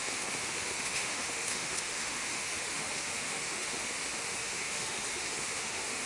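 Heavy rain falling steadily on a flat concrete rooftop, an even hiss of drops splashing on the wet, puddled surface with a few separate drop ticks.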